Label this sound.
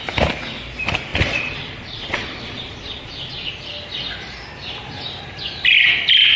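budgerigar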